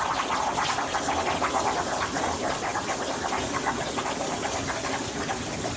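CNC plasma torch cutting 3/4-inch steel flat bar: a steady hissing crackle with no steady pitch, and a short knock at the very start.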